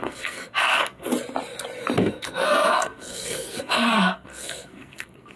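Sharp breaths hissed in and out through an open mouth, about five noisy puffs, from a mouth burning after eating a super-hot chili chip. A short click sounds about halfway through.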